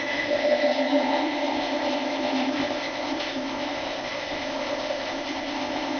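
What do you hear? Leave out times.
Countertop kitchen blender running steadily at one speed, blending a liquid lemon mousse mixture of lemon juice and water until creamy.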